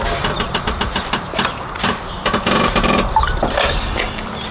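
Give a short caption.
Blue trolley jack being worked by its long handle to lower the car: a run of metallic clicks and knocks.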